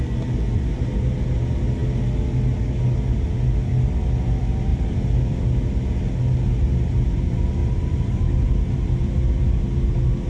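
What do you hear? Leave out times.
Airliner's jet engines at takeoff power, heard from inside the cabin during the takeoff roll, over the rumble of the wheels on the runway.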